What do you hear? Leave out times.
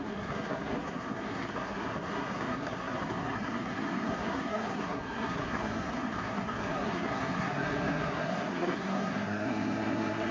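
Small motorboat engine running.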